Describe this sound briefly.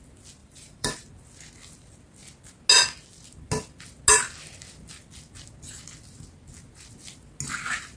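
Metal fork clinking against a glass bowl while shredded chicken with potato and carrot is tossed. There are four sharp clinks.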